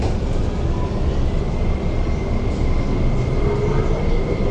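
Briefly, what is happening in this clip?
Cabin sound of an MTR SP1900 (IKK) electric train.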